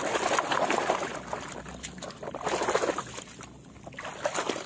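Muddy water sloshing and splashing in a basin as a hand swishes and scrubs a toy through it, in uneven bursts with a lull about three and a half seconds in.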